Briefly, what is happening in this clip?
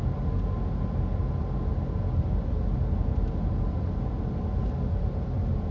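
Car cabin noise while driving slowly: a steady low engine and road rumble, with a faint steady whine above it.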